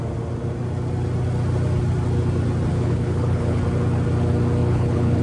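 Airboat engine and caged propeller running at speed: a loud, steady drone with a strong low hum.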